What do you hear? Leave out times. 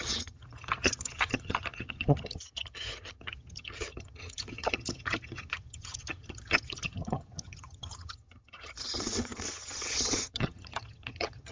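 Close-miked eating sounds of bacon cream pasta: wet chewing and mouth clicks, with noodles being slurped in.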